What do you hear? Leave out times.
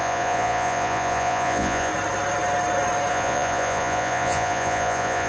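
Dyson cordless stick vacuum running steadily with a high motor whine while sucking dirt out of a robot vacuum's disposal bag.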